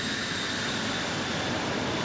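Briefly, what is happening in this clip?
T-2 Buckeye jet trainer taxiing.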